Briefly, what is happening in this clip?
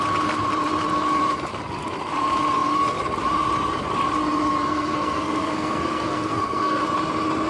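Sur-Ron X electric dirt bike's motor and drivetrain whining as it gathers speed.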